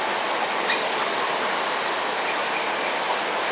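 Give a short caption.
Tropical forest ambience: insects keep up a steady high-pitched drone and a regular pulsing trill over a constant background hiss, with a few brief faint chirps scattered through.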